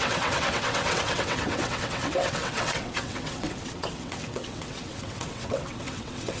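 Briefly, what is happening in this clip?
Shaving brush working soap lather onto a stubbled face: a faint wet swishing and crackling of bristles on lather and skin.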